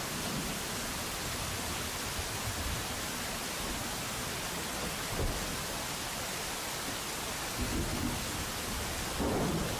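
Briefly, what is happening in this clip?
Rain and thunder.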